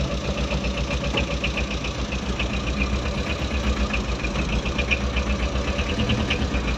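Tata Ace mini truck engine idling, heard from inside the cab, with a steady low hum and a rapid, regular ticking.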